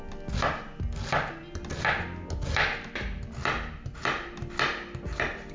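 Chef's knife chopping onion, then carrot, on a bamboo cutting board: a steady series of sharp knocks of the blade on the wood, about one every two-thirds of a second.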